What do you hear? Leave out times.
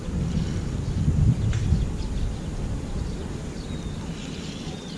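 Outdoor ambience.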